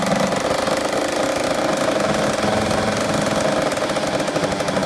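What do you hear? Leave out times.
Antique Eclipse Wasp model 700 gasoline chainsaw engine running very loudly and without a break.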